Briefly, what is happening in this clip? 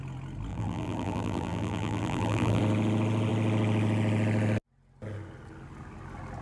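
Dodge Charger Scat Pack's 392 HEMI V8 exhaust.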